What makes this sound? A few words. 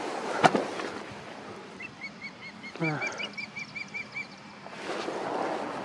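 osprey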